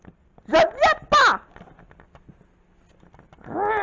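Three quick, high-pitched wordless vocal squeaks about a second in, then one longer call near the end whose pitch rises and falls.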